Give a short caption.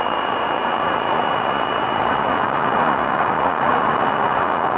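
Mikado Logo 600 SX electric RC helicopter's motor, drivetrain and rotor heard from an onboard camera.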